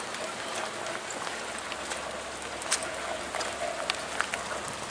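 Steady rain shower, an even hiss of falling rain with scattered sharp drop ticks; one louder tick comes about two and a half seconds in.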